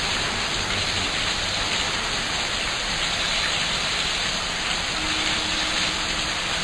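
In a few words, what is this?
pouring water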